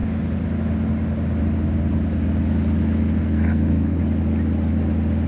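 Riverboat engines running steadily under way: a deep, even drone that grows slightly louder about one and a half seconds in.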